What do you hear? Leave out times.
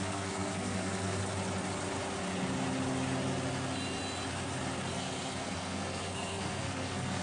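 Maxxi Bimo 102 rice combine harvester's engine running steadily as it works the field.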